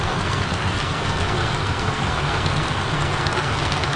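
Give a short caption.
HO scale model freight train running past on the layout's track: a steady rumble of the cars' wheels rolling on the rails, with faint fine clicking.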